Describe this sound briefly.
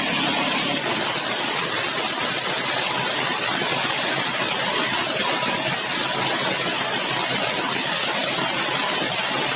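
Large sawmill band saw running continuously while resawing bengkirai hardwood boards, its tone shifting a few times as boards go into and out of the cut.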